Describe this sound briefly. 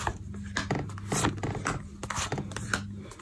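A deck of cards being shuffled by hand: a long run of irregular soft slaps and rustles, with a low steady hum underneath.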